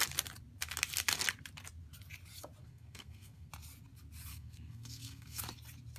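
Foil wrapper of a Pokémon booster pack crinkling as the cards are pulled out, loudest in the first second and a half. Then quieter sliding and soft flicks of the trading cards being moved through the hand.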